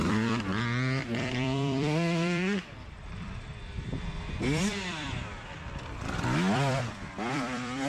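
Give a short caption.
Youth dirt bike engines revving as several bikes pass one after another through a dirt corner, the engine pitch rising and falling again and again as the riders work the throttle.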